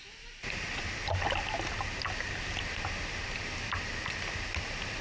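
Hot-spring waterfall pouring and splashing into a pool, with sharp drops and splashes striking close by. The steady rush of water starts suddenly under a second in.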